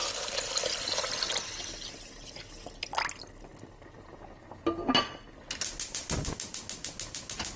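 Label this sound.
gas stove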